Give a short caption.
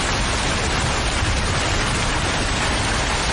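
Heavy rain drumming on a motor grader's cab roof and windshield, heard from inside the closed cab, as a steady loud hiss. Deep rolling rumbles of thunder swell and fade several times beneath it.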